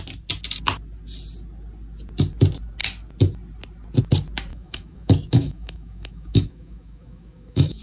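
Small plastic parts of a Blokees Transformers Soundwave figure kit clicking and snapping together by hand. A quick run of sharp clicks comes first, then single clicks at irregular intervals of about half a second, and a short scrape near the end.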